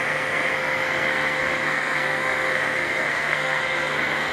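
3D-printed phone cooler fan, spun by a small 5–6 V DC motor salvaged from a DVD drive, running steadily: an even rush of air with a steady faint tone under it. The sound is almost the same as a brushless motor's.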